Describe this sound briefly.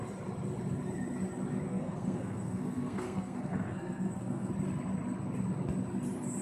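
Corrugated-board line stacker running.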